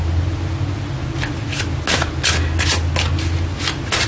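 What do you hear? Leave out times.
Tarot cards being shuffled by hand.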